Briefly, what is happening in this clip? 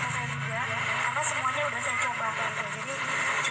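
Speech: a woman talking into a handheld microphone through a PA, heard as a phone-recorded live stream with other voices underneath.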